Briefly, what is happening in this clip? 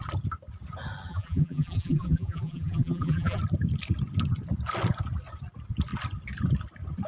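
Water dripping and splashing as a wet line is hauled in hand over hand over the side of a small boat, in many short irregular splashes.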